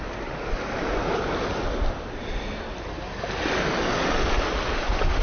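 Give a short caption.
Small surf waves washing up the beach, with wind buffeting the microphone in a low rumble.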